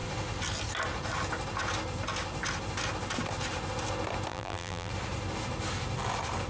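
Oil filler cap being fitted back into a Yamaha Gear scooter's engine case by a gloved hand: a run of small clicks, taps and scrapes, the sharpest about half a second in, then a softer rustle near the end.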